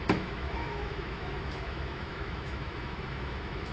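A single small click as the bind button on the glider's internal receiver is pressed, then faint room hiss with a few very faint ticks.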